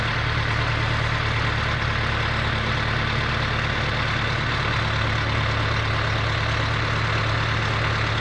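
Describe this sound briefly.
John Deere 4039D 3.9-litre four-cylinder diesel engine of a 1992 John Deere 310D backhoe, idling steadily.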